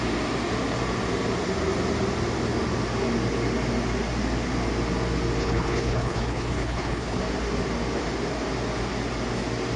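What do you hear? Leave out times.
Volvo D13M 455 hp inline-six turbodiesel, out of the truck on a test stand, running steadily at a constant speed. A short crackle and momentary dip in the sound come late on.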